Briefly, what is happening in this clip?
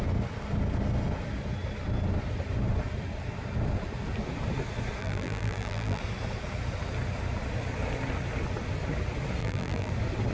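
Road noise of a vehicle driving at highway speed, with wind buffeting the microphone in uneven gusts.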